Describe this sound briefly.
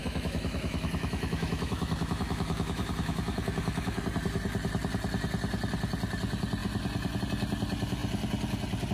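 A small engine running steadily at an even speed, with a regular rapid pulse.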